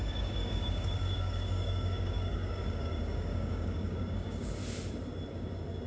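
A WDP4D diesel locomotive's EMD two-stroke engine rumbles low as the train rolls slowly past into the station. A faint high wheel or brake squeal rings over the engine, and a short hiss comes about four and a half seconds in. The rumble slowly fades as the coaches follow the locomotive past.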